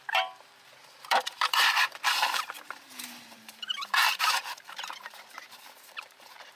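Snow shovel scraping snow along a paved path in two main long scrapes, about a second in and again about three and a half seconds in, with smaller scrapes between.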